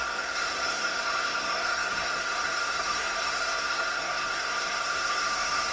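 Embossing heat tool running steadily, a blower hiss with a constant high hum, as it melts gold embossing powder along the edge of the cardstock.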